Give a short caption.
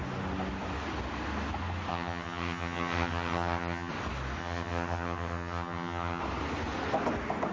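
Steady city traffic noise with a low rumble underneath.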